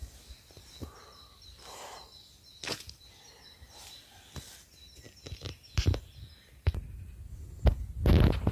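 Sparse, irregular footsteps crunching on dry fallen leaves on a woodland path, with a louder leafy crunch about eight seconds in.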